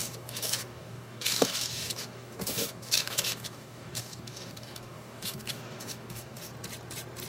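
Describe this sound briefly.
A paintbrush scrubbing and dabbing paint onto crinkled paper and cardboard.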